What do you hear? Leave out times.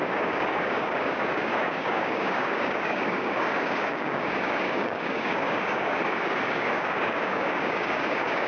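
Steady rush of wind on the microphone mixed with the tyre noise of a mountain bike being ridden, unbroken throughout.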